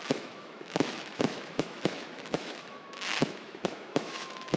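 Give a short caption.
Aerial fireworks going off in quick succession.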